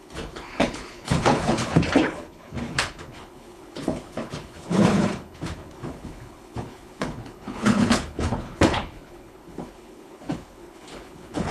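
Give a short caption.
Irregular knocks, bumps and clacks of a cabinet being handled, its doors and panels opening, closing and knocking, in several bursts.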